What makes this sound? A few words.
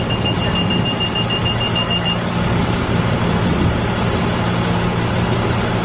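bus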